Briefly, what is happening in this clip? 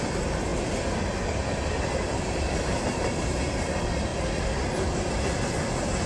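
A CSX freight train's open hopper cars rolling past through a road grade crossing: a continuous, loud rumble of steel wheels on rail.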